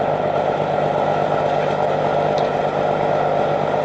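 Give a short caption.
Fishing boat's engine running at a steady, even hum, with a few faint clicks now and then.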